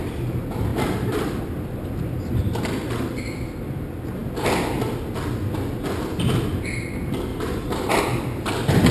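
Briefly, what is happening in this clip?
Squash rally: a run of sharp, irregular knocks as the ball is struck by the racquets and hits the court walls.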